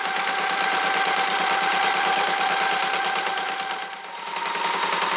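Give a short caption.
Freshly restored Frister Rossmann Cub 4 electric sewing machine stitching through fabric: a fast, even rattle of needle strokes under the motor's hum.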